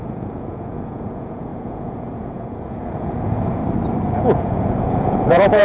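Low, steady rumble of a motor scooter and the cars around it in a slow-moving traffic jam, growing louder from about halfway. Near the end a voice cuts in with a quavering, wavering pitch.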